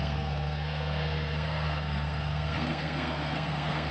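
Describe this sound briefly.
Bobcat 864 track skid steer's 73 hp diesel engine running steadily as the machine drives and works its bucket.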